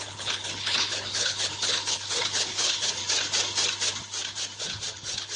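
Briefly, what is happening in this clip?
Electric-motor-driven chaff cutter (toka) running and chopping green fodder fed in by hand: a steady motor hum under a fast, continuous clatter of cuts.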